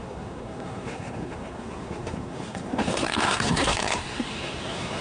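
Plastic bottle crackling and crunching for about a second as a rising power car window squeezes it against the door frame, then cutting off suddenly. The glass cracks the bottle and its pinch protection sends it straight back down.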